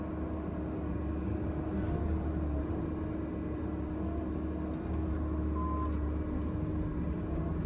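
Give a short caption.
Bobcat E50 mini excavator's diesel engine running steadily with a constant hum while its hydraulics work the boom, heard from inside the cab. Occasional clicks and knocks sound over it.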